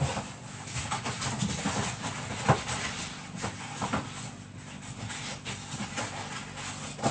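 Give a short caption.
Scattered knocks and clatter of kitchen items being handled.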